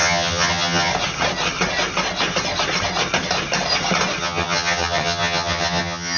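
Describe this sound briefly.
A pan of curry shaken and slid back and forth on the stovetop: rapid, rhythmic scraping and rattling of metal on metal.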